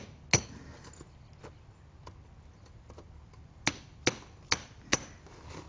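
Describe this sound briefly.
Hammer striking a steel chisel to chip out the plaster fire insulation packed inside a safe's wall.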